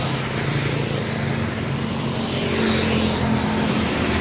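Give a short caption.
Road traffic passing by one vehicle at a time: about six pass-bys of motorcycles and cars, each swelling and fading with engine and tyre noise.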